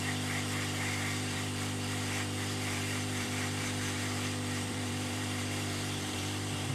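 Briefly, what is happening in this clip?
Hot-air rework station's reflow gun running at low airflow: a steady motor hum made of several constant tones under an even rush of air, while it heats solder paste on a circuit board until the paste melts and flows.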